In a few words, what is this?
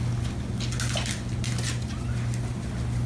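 kitten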